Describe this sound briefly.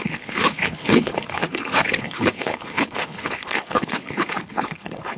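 Close-up crunching and chewing of a crispy deep-fried chicken drumstick (BBQ Golden Olive), the battered skin crackling under each bite.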